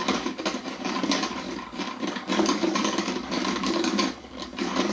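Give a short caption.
A plastic water bottle crinkling and clicking as it is handled close to the microphone.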